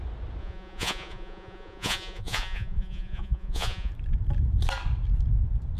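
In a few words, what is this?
air rifle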